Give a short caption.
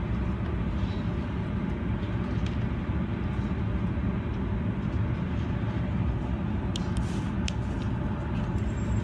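Senboku Rapid Railway 7020 series electric train standing at a station platform: a steady low hum from the stopped train and the station around it.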